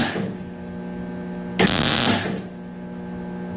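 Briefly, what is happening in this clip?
Welder laying short tack welds on a steel transmission kickdown band.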